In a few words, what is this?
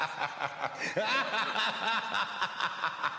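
laughter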